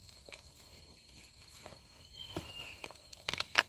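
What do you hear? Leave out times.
A long digging pole jabbed into soil and dry leaf litter at the base of a bamboo stem to dig out a bamboo shoot: a few scattered sharp knocks and crunches.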